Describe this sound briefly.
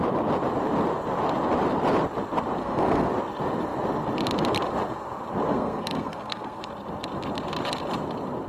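Motorcycle engine running on the move, heard from an onboard camera, with wind rushing over the microphone.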